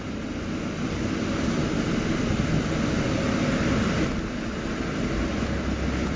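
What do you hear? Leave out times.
VDL DB300 double-decker bus in motion, heard from the upper deck: diesel engine and road noise running steadily.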